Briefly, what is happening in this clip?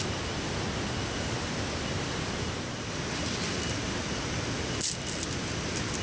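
Steady hiss of heavy rain with scattered sharp ticks.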